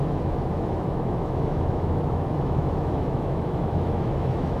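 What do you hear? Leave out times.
Steady tyre and road noise from a 2023 Tesla Model Y at highway speed: a deep, even rumble with no engine note, since the car is electric.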